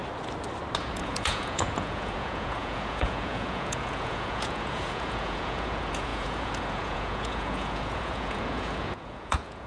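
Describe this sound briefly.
Wood being chopped for the fire.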